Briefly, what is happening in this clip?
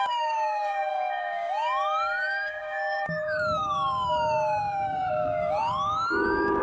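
Ambulance siren wailing.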